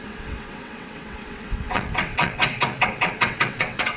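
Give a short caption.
A chipping hammer tapping slag off a fresh weld on a steel stair step.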